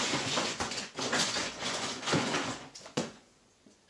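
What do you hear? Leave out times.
Plastic toy figures clattering and knocking as hands rummage through a plastic crate.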